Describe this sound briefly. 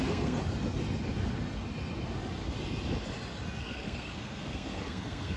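Double-stack intermodal well cars of a freight train rolling past close by: a steady rumble and clatter of steel wheels on rail.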